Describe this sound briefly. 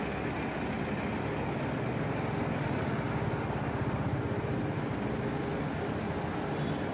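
Road traffic, with the engines of a bus and other vehicles running close by.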